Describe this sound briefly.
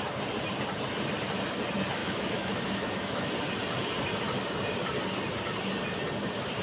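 Large marine diesel engine running, heard up close: a loud, steady din of rapid mechanical clatter that does not change.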